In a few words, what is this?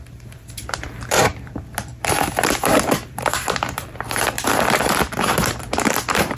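plastic bag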